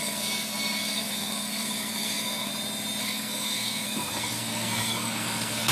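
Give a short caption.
Indesit W133 washing machine starting up.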